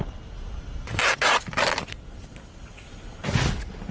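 Material being pulled and torn off the wreckage of a small crashed plane: three quick rasping tears just over a second in, and another about three and a half seconds in.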